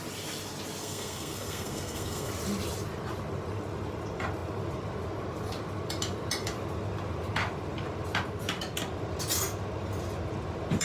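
Kitchen tap running for about three and a half seconds, then a spoon knocking and scraping against a frying pan as minced meat and peppers are stirred, with a quick cluster of sharp clicks near the end.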